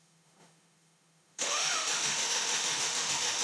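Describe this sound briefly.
Chrysler starter cranking the Plymouth Valiant's 225 slant-six engine on a dry start after months of sitting, with no fuel in the lines and no priming.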